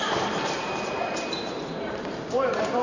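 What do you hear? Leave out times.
Echoing sports-hall ambience.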